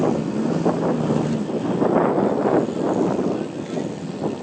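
Jeep engine running as the vehicle pushes through water up to its roof, with wind noise on the microphone and voices.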